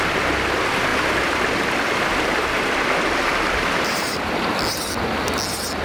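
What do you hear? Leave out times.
Rushing river water running loud and steady.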